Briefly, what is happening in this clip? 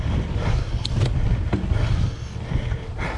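Giant Trance 3 full-suspension mountain bike rolling along a dirt singletrack, heard through a handlebar-mounted action camera: a steady low wind-and-tyre rumble with frequent clicks and rattles from the bike over the rough ground.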